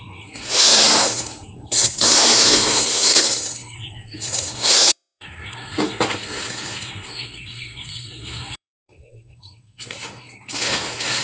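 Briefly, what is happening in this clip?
Woven plastic sacks rustling and crinkling as they are handled.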